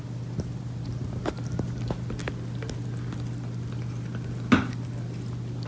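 Small wet clicks of a calico mother cat licking her newborn kitten, over a steady low hum, with one short sharp knock about four and a half seconds in.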